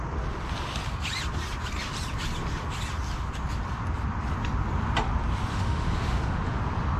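A quick run of rustling, zip-like scrapes lasting a few seconds, followed by a single click, over a steady low rumble.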